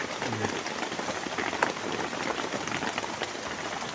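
Steady rain falling on a tarpaulin shelter overhead: an even hiss with many small drop ticks.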